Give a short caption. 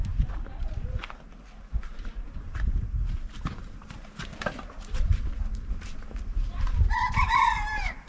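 Footsteps and shuffling on stony ground.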